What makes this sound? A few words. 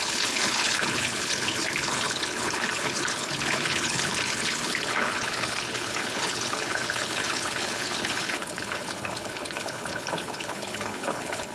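deep frying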